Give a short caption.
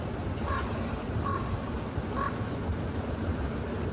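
Steady outdoor background noise.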